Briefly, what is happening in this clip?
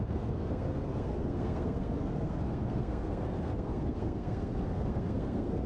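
Steady road and wind noise from a moving car: an even low rumble with a softer hiss above it, unchanging throughout.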